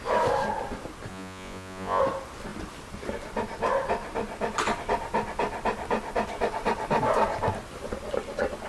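Saint Bernard dog panting rapidly and rhythmically while eating frosting, with a few louder breaths along the way.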